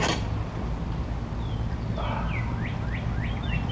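A short, loud thump right at the start as an item, likely the tire just named, is set down on the ground. Then small birds chirping, a series of short high notes repeated over and over.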